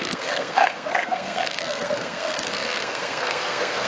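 Female northern elephant seal giving a wavering, drawn-out call about half a second in, lasting about two seconds, while a bull mounts her; a steady hiss of surf and wind lies underneath.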